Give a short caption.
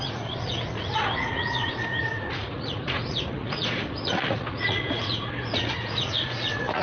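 Chickens clucking here and there, over a steady low hum.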